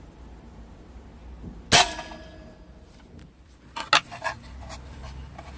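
A single sharp shot about one and a half seconds in as a 0.90 g steel BB is fired from close range into a wooden cutting board, the crack and the impact together, with a brief ringing tail. A few light clicks and knocks follow about three and a half seconds in.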